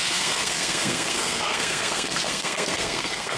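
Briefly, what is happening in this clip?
A large pan of blended tomato and pepper stew boiling hard and splattering: a steady hiss full of many small pops and spits, the sign of heat set too high for the thickening sauce.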